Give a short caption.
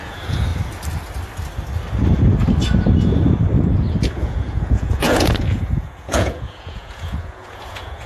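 The steel hood of a 1965 Ford F250 pickup being unlatched and raised.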